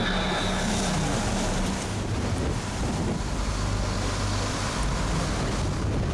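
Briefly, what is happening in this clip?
Fishing boat's engine running with a steady low hum, under loud wind buffeting the microphone and waves washing against the hull.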